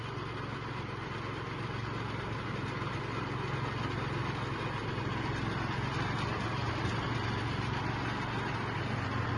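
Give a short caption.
Cashew apple separating machine running steadily, driven by a 6 HP engine that runs on kerosene or petrol, giving a continuous engine drone.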